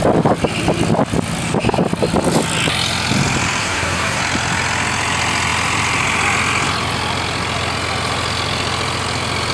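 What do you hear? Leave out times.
Diesel tractors running under load with PTO-driven rotavators (rotary tillers) churning soil, a steady gear clatter over the engine hum.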